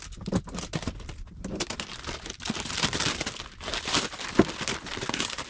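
Clear plastic protective film and tape being peeled and pulled off a 3D printer's front door panel: an irregular crinkling and tearing crackle with many sharp snaps, getting louder and denser in the second half.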